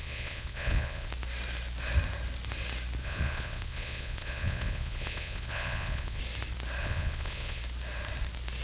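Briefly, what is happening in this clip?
Low steady electrical hum under a faint static hiss.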